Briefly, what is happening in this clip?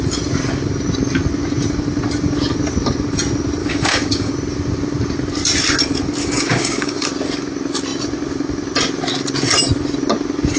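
Scattered metal clinks and knocks from used grass-trimmer engine heads being handled and checked.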